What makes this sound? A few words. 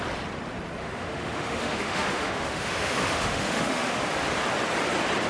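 ocean waves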